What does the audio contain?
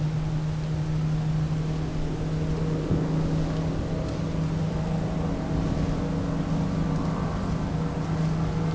Soundscapes > Urban
Autumn in the Woods in Cumberland, KY - distant boat traffic on the lake.